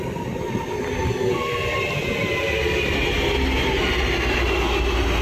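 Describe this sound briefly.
Class 323 electric multiple unit arriving and slowing along the platform.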